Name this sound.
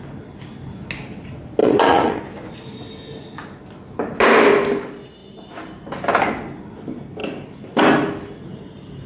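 knock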